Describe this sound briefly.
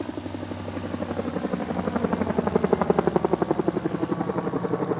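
Helicopter rotor chop.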